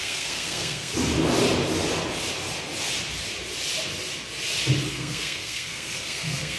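Handheld whiteboard eraser wiping marker off a whiteboard in quick back-and-forth strokes, a dry rubbing repeating about three times a second.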